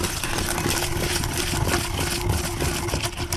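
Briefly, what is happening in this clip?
Heavy wooden pestle grinding and rubbing soaked seeds and spices into a thandai paste in a stone mortar (kundi): a continuous rapid scraping with wooden knocks, broken by a few brief pauses.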